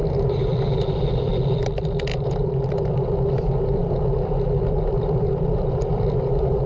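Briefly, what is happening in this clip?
Steady, loud rushing of wind and road noise on a bicycle-mounted camera riding along a busy road.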